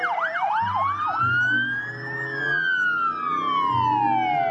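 Police car sirens sounding together: a fast yelp at first, then slow wails rising and falling over a couple of seconds, with another wail starting to rise near the end.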